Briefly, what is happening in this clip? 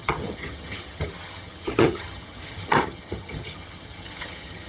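Plastic spatula scooping solid palm oil and dropping it into a plastic pitcher.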